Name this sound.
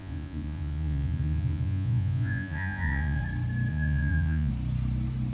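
rooster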